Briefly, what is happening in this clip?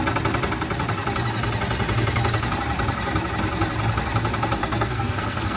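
Homemade outboard boat motor running steadily: a constant low hum with a fast, even ticking over it.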